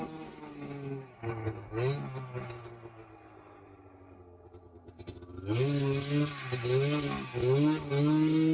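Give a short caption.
2005 Arctic Cat Sabercat snowmobile's two-stroke engine running steadily under throttle.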